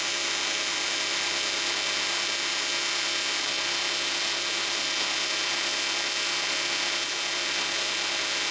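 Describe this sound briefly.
AC TIG welding arc on aluminium. After a couple of short bursts as it strikes.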